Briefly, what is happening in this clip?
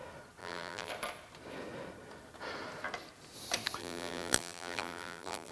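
Light metallic clinks and clicks of a hex wrench and bolt being handled on a lathe saddle, as a bolt is started into the apron's threads. The sharp clinks come irregularly.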